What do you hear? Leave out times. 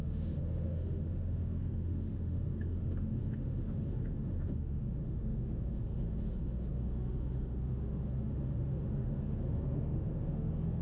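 Cabin sound of a 2020 Kia XCeed 1.6 CRDi on the move: a steady low rumble from its four-cylinder turbodiesel engine with road noise.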